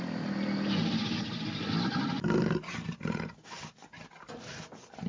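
A large wild animal's long, deep roar, followed by a quick series of short rough grunts and a louder call near the end.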